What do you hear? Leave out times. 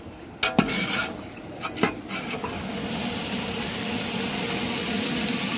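Long ladle stirring chicken and spice masala in a large aluminium pot.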